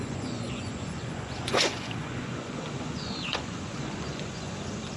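A fishing rod swishing through the air on a cast, one sharp whoosh about two seconds in, followed by a short click about a second and a half later, over a low steady outdoor background.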